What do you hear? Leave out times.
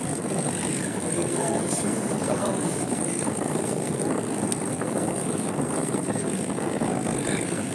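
Steady rush of wind buffeting a handlebar-mounted camera's microphone as a Decathlon Triban RC 100 road bike is ridden at speed, mixed with tyre and road noise and passing city traffic.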